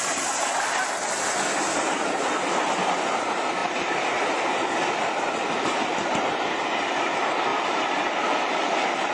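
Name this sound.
train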